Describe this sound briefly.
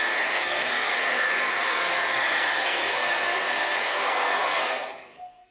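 Rotating 3-in-1 hot-air brush running steadily: a loud even rush of air with a thin high whine.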